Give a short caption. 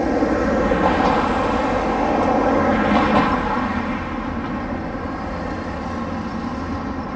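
Street traffic on a road with tram tracks: a steady low hum of road vehicles and trams.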